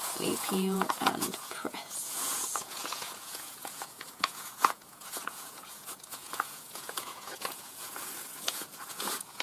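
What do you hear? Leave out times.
A sheet of paper being smoothed and pressed down by hand onto a journal cover: irregular crinkling, rustling and rubbing, with scattered sharp taps and a few louder snaps of the paper.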